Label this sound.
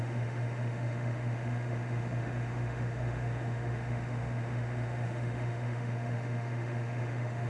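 machinery hum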